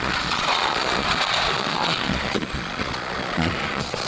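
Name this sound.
inline skates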